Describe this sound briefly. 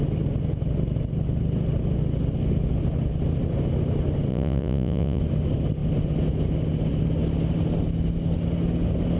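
Harley-Davidson V-twin engine running steadily as the motorcycle cruises, with a dense low rumble under the engine note.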